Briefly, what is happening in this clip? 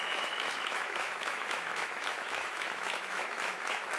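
Theatre audience applauding steadily.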